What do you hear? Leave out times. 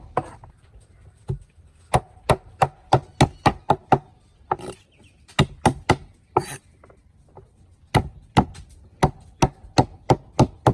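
Knife chopping on a wooden cutting board.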